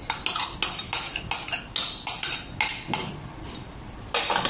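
A small ceramic bowl clinking and tapping in a quick run of about ten sharp clinks, then two more near the end, as chopped sage is knocked out of it into a roasting pan.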